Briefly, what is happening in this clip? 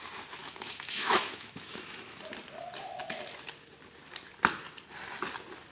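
Cardboard shipping box being torn open by hand: packing tape and cardboard flaps ripping and crinkling in irregular rasps and crackles. There are a few sharper, louder rips.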